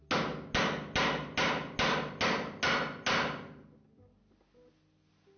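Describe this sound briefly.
Hammer striking an aluminium rammer to pack composition into a 1/2-inch paper rocket casing. There is a light tap.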